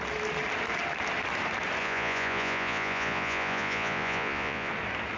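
A large stadium crowd applauding, a dense wash of clapping that swells in as the speech stops and eases off slightly near the end.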